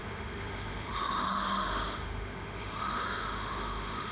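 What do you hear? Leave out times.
A person breathing audibly through a face mask.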